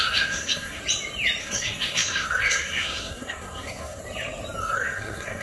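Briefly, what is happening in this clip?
Birds chirping and calling.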